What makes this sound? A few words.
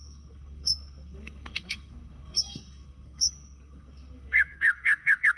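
songbird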